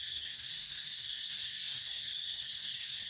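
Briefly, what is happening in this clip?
Steady, high-pitched drone of a chorus of insects.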